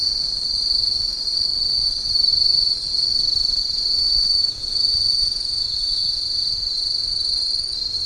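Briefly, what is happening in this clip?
Steady chorus of night insects: an unbroken high-pitched trill, with fainter, higher-pitched insect calls layered above it.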